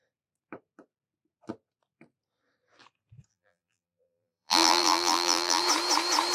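A few faint clicks and taps, then about two-thirds of the way in a cordless grease gun's motor starts and runs loudly, pulsing about six times a second as it pumps grease into the mower's front caster-wheel fitting.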